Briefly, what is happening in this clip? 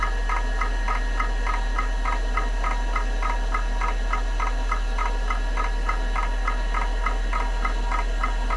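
Kalok KL343 Octagon IDE hard drive running a surface scan.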